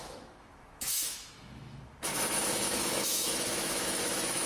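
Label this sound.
tufting machine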